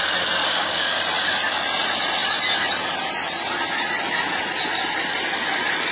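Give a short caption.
Fiat Allis crawler tractor pulling a deep plough through dry soil: its diesel engine working steadily under load, with a steady high squeal from the tracks and implement over the engine.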